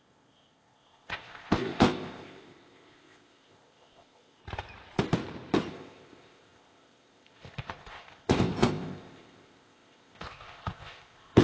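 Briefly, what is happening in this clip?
Aerial firework shells bursting in a rapid series.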